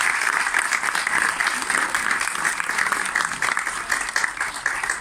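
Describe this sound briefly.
Large audience applauding, many hands clapping together.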